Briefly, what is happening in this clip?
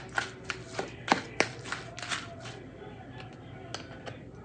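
Spoon stirring and scraping through a cracker salad of crushed Ritz crackers and mayonnaise in a plastic bowl, making crackly crinkling clicks.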